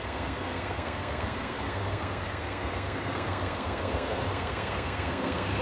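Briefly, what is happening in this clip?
Model train running on the layout's track.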